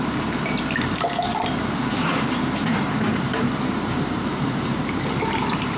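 Small clicks and knocks of a plastic pouch being cut with scissors and emptied into a glass tumbler, then milk poured from a carton into the glass, a steady pouring sound through the second half.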